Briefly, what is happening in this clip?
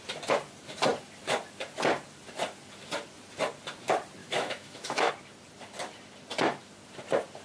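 A cat clawing at a scratching board, with rapid repeated raking strokes. The strokes come from a frail, elderly cat scratching with surprising vigour.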